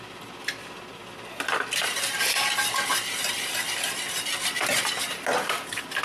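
A wire whisk stirring liquid sauce in a stainless steel saucepan, scraping and clinking against the metal pan. The whisking starts about one and a half seconds in, after a few light clicks.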